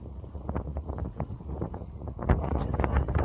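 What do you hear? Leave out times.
Wind buffeting a phone microphone outdoors: a low rumble with short crackling knocks.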